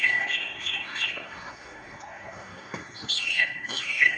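Small birds chirping in short clusters of quick high notes, one group in the first second or so and another near the end.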